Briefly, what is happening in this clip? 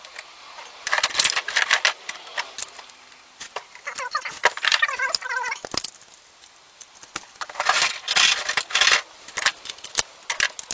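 Tools and parts clattering and clicking on a workbench in irregular bursts.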